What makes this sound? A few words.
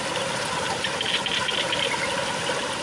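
nestling birds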